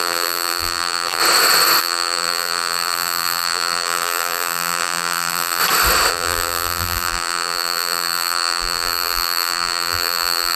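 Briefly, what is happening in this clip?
Insects buzzing and chirping: a steady high trill that comes and goes, over a regular high pulsing chirp.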